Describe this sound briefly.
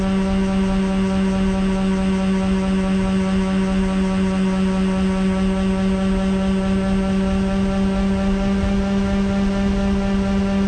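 Twin electric motors and propellers of a Skywalker RC plane running at steady throttle, a constant-pitch hum heard through the camera strapped to the fuselage.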